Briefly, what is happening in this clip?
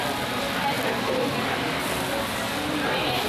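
Steady hiss of marinated beef pieces sizzling on a wire grill over charcoal.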